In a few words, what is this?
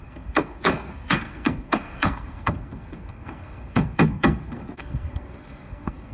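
clicks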